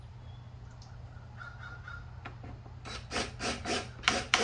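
Wooden boards rubbing and scraping against each other: a run of short scraping strokes, about four a second, starting about three seconds in.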